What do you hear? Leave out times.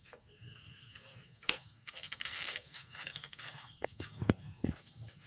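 Steady, high-pitched chorus of insects.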